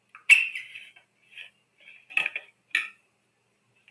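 Clinks and knocks of a water bottle being picked up and handled: a sharp, ringing clink about half a second in, a faint knock, then two more clinks in the second half.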